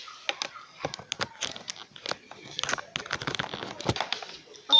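Scattered clicks and crinkling of hands handling small things close to the microphone. Near the end a loud bell-like chime with several ringing tones starts.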